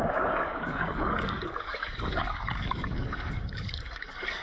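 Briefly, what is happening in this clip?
Rushing river water close to the microphone: a loud, even wash of noise with an uneven low rumble underneath.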